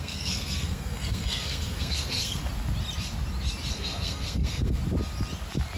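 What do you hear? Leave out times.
Birds chirping and squawking outdoors over a steady low rumble of wind on the microphone.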